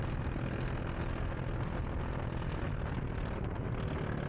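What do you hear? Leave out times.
Go-kart engine running loudly throughout at racing speed, heard from on board; its pitch rises and falls gently with the throttle through the corners.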